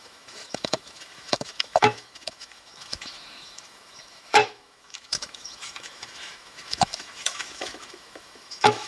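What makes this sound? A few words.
crankshaft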